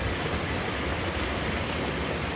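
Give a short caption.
Small mountain stream pouring over a low rocky cascade: a steady, unbroken rush of water.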